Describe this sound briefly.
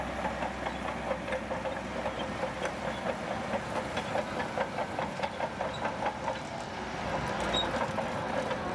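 Shantui DH17C2 crawler bulldozer working in sand: its diesel engine runs under load, with the steel tracks making a rapid rhythmic clatter throughout.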